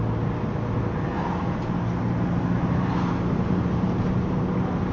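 Mercedes-Benz Sprinter minibus driving along, heard from inside the passenger cabin: a steady engine hum over road noise, the engine note rising about one and a half seconds in.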